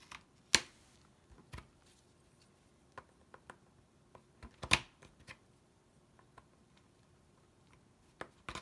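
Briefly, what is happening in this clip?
We R Memory Keepers Sew Ribbon hand punch snapping down through heavy photo paper, one punched slot at a time.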